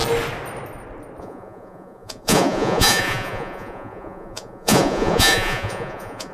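Rifle shots from a JP Rifles LRP-07 in .260 Remington, fired about every two and a half seconds. Each shot is followed about half a second later by a louder ringing clang of the steel hanging target being hit, three clangs in all.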